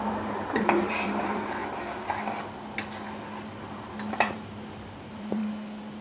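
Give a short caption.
A metal spoon stirring thick apricot jam in an enamel pot, clinking sharply against the pot's side several times.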